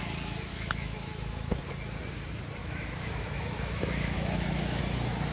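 A low steady mechanical hum, like a motor running, with a few faint clicks.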